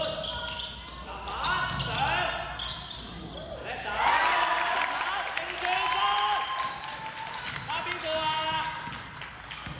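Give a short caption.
Basketball bouncing on a hardwood gym floor during play, a string of sharp thuds, mixed with players' and spectators' voices calling out.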